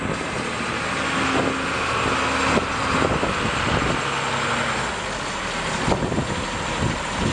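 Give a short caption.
Detroit six-cylinder turbo diesel of a Case 1085B Cruz Air wheel excavator running as the machine drives on its tyres, the engine note rising and falling with the throttle.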